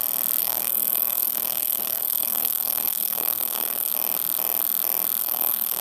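AC TIG welding arc from an HTP Independence 210 AC/DC inverter on thin aluminum, square wave with pulse at 2.5 pulses per second: a steady high buzz and hiss that swells and dips about two and a half times a second, then stops suddenly at the end as the arc is broken.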